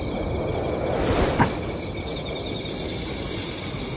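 Night ambience of crickets chirping steadily in pulses, with a faint click about one and a half seconds in. A soft high hiss builds in the second half as a small snake appears.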